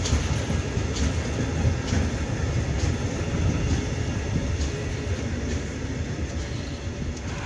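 Freight train of tank wagons rolling past with a low rumble, the wheels clicking over the rail joints about once a second. The sound slowly fades as the last wagons go by.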